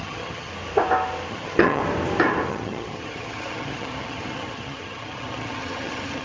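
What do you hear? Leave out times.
Steady hum and hiss of towel factory machinery, broken by sharp metallic knocks that ring briefly.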